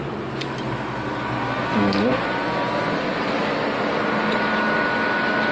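Desktop computer hardware starting up: fan and drive motors whirring, growing slowly louder, with a faint whine that climbs in pitch and then holds steady.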